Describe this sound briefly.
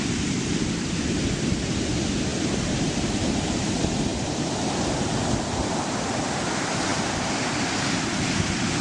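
Ocean surf breaking and washing ashore.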